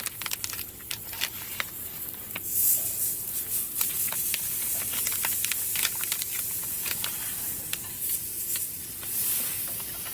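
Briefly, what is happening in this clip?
Sausages sizzling and popping on a hot ridged cast-iron grill plate over a gas camp stove.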